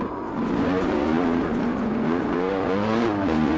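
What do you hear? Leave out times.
Dirt bike engine under way on a trail.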